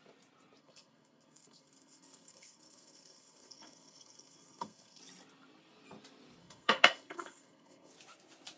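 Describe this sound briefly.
Hands pressing a wet, milk-soaked dry-fruit mash in a cotton cloth, with faint wet handling sounds, liquid trickling into a vessel and scattered small clicks.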